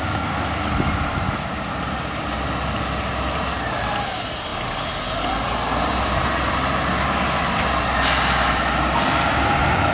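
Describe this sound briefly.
Steady rumble of motor vehicle engines, with the engine pitch slowly rising and falling as vehicles speed up and slow down.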